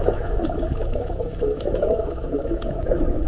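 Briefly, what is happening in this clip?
Underwater water noise and bubbling picked up by a submerged camera, with a low rumble underneath.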